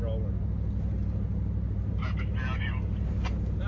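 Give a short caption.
Nissan Patrol Y62's V8 and drivetrain droning inside the cabin while driving, a steady low hum.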